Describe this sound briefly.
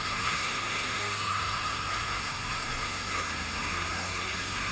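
Go-kart engine heard on board at racing speed, its pitch rising under acceleration and dropping away where the driver lifts for corners.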